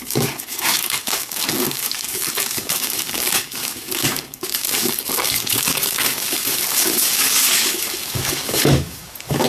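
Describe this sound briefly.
Plastic shrink-wrap being slit with a knife and peeled off a cardboard box, crinkling and tearing in irregular crackles.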